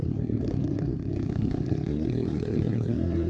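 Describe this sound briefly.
Kawasaki KLX110 pit bike's small four-stroke single-cylinder engine running under the rider on a dirt trail, its pitch rising and falling again and again as the throttle is worked through corners and bumps.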